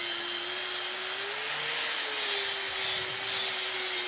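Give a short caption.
Angle grinder with a flap disc grinding welding spatter off a steel box-tube counterweight: a steady motor whine over the hiss of abrasive on steel.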